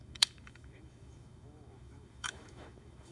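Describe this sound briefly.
Handling noise: a scatter of sharp clicks and knocks over a low steady hum.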